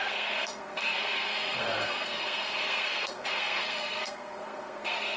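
Elenco auto-scan FM radio kit playing steady static hiss through its small onboard speaker while it scans for a station, with a few sharp clicks and a brief drop in the hiss about four seconds in.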